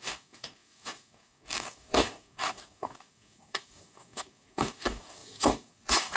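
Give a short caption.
A series of about twenty sharp knocks at an uneven pace, some much louder than others.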